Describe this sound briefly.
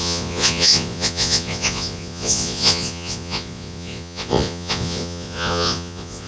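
A person chewing and biting, bread and meat gnawed off a duck bone, with scattered short smacks and crunches at irregular intervals.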